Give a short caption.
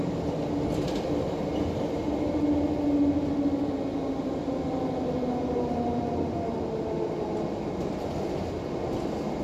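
Inside the cabin of a 2014 Nova Bus LFS hybrid-electric bus under way: the Allison EP40 hybrid drive gives a pitched electric whine that rises and falls with road speed, over the rumble of the Cummins ISL9 diesel and the road.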